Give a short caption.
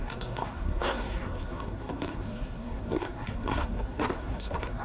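A person eating.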